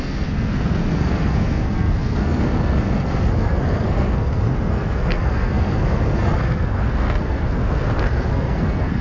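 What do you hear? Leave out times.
Wind buffeting the microphone of a camera on a moving vehicle, a dense low rumble with road noise and no distinct tones.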